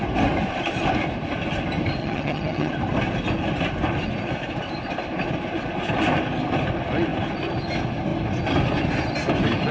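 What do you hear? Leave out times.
Kobelco SK500LC crawler excavator travelling, its steel tracks clanking and squealing over its running engine.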